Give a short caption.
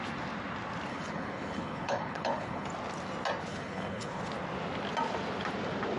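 A new spin-on oil filter being threaded and hand-tightened onto a motorcycle engine, with scattered sharp clicks and scrapes of hand and filter handling over a steady background noise.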